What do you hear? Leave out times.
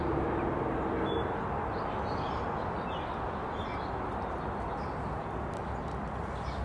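Small birds chirping now and then over a steady outdoor background hiss.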